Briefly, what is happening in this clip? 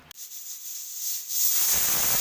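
Aluminium pressure cooker on a gas flame letting off steam past its whistle weight.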